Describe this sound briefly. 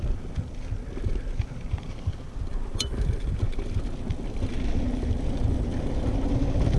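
Mountain bike rolling fast down a dirt trail: wind buffeting the action camera's microphone over the rumble and rattle of the tyres and frame on the rough ground.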